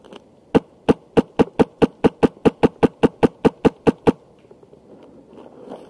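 Airsoft rifle with a Wolverine Inferno Gen 2 HPA engine firing a steady string of about twenty shots, about six a second. The string starts about a second in and stops after roughly three and a half seconds. Each shot is a sharp, loud clack.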